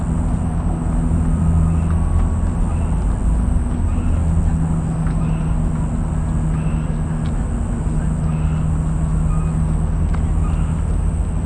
Tamsui River, New Taipei City, Taiwan - Frog calls
Frog calls, Beside the river, traffic sound
Sony PCM D50